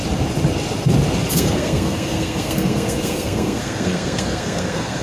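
Steady low rumble of a Mugunghwa passenger train running, heard from inside the carriage, with a few sharp knocks in the first second or so, the loudest just after one second.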